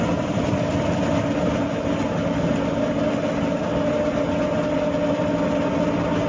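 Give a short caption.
Heavy farm machinery running steadily under load: a John Deere 9780 CTS combine harvester cutting and threshing corn, and John Deere tractors driving a corn mill. The engine pitch and the mix change abruptly several times.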